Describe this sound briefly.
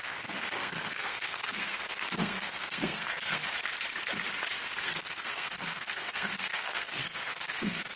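Water drops pattering irregularly as light sharp ticks over a faint steady hiss.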